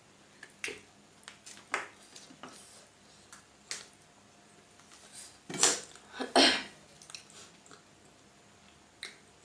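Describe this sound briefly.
A person eating curry and rice by hand.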